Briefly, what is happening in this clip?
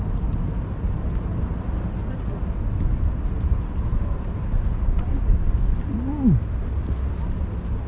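Outdoor waterfront ambience heard while walking: steady wind noise on the microphone.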